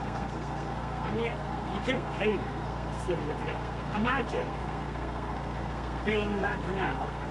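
Narrowboat's diesel engine running at a steady low drone while cruising, with faint voices coming and going over it.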